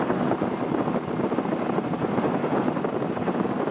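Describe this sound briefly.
Outboard boat motors running at speed, with water rushing past the hull and wind on the microphone, heard from a moving boat.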